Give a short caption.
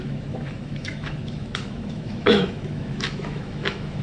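Chewing and biting into Vietnamese fresh spring rolls (rice-paper rolls with shrimp and pork), heard as scattered short mouth clicks and smacks.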